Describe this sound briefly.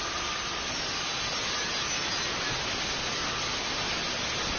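Homemade table saw running with a low hum.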